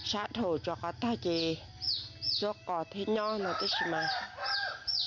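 Chicks peeping: short, high, falling peeps repeating about twice a second, heard under a person talking.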